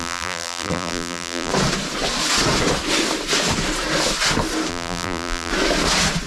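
Footsteps crunching in snow on a rock tunnel floor, a step about every second.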